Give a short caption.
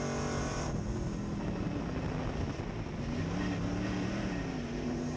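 602 crate V8 engine of a dirt-track sportsman race car heard from inside the cockpit at racing speed.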